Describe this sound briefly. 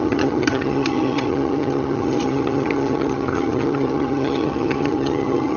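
Steady hum from an induction cooktop, its fan and coil running under the pot, with scattered light clinks and taps from stirring the sauce in the metal pot.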